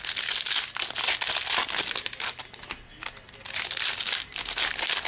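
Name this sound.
pack wrapper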